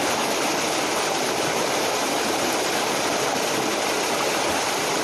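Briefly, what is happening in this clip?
A stream running: a steady, even rush of water with no breaks.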